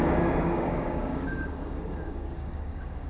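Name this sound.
vehicle engine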